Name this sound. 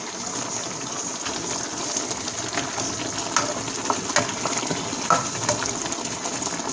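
frying pan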